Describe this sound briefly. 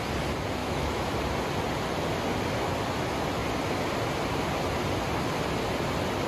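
Steady rushing of a river flowing through a rocky gorge, with no tones or clicks.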